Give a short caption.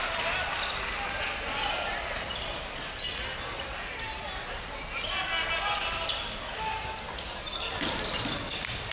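Basketball dribbled on a hardwood gym floor, the bounces heard among the chatter of the crowd in the bleachers, in a large echoing gym.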